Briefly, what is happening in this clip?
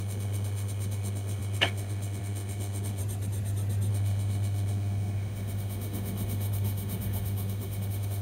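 Coloured pencil scratching faintly on hot-press watercolour paper in drawing strokes, over a steady low hum.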